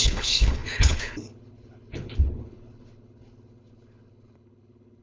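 A woman shushing with a long "shhh" for about a second and a half, over heavy thuds of her footsteps on a wooden floor. A single thump follows about two seconds in, then only a faint steady hum.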